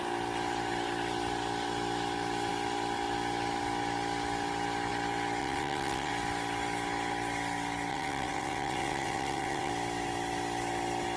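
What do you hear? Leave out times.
Portable electric air compressor running steadily, a constant hum made of several steady tones, with the even hiss of a paint spray gun.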